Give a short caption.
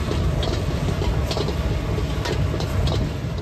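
Street-food stall cooking noise.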